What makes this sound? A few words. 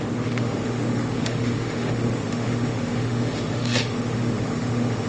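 background hum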